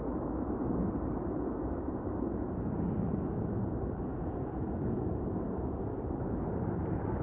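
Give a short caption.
Turkish Airlines Boeing 777-300's twin jet engines during landing: a steady low rumble through the flare and touchdown.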